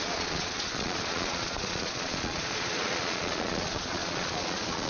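Steady, dense hiss of outdoor noise with no distinct events.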